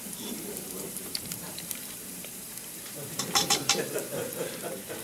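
Battered fish deep-frying in hot oil in a fryer basket, sizzling steadily with scattered crackles. The frying gets louder a little past the halfway point, with a quick run of sharp crackles.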